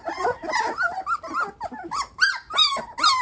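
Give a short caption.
A litter of young standard poodle puppies vocalizing as they wrestle and mouth each other: a near-continuous stream of short, high-pitched yips and squeaks from several pups at once.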